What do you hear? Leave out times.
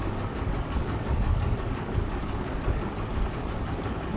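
Steady mechanical rumble with a hiss over it.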